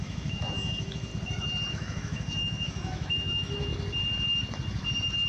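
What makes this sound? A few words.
turn-signal buzzer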